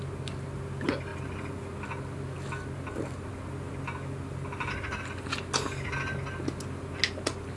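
A person drinking from a plastic water bottle, with scattered small clicks from handling it, over a steady low electrical hum.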